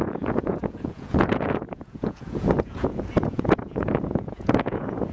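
Wind buffeting a camcorder's microphone: a loud, gusty rumble with irregular crackling.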